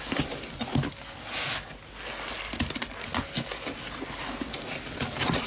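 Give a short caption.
A sponge loaded with thick Soft Scrub cleanser paste being squeezed and scrubbed, giving irregular wet squelches and squishes.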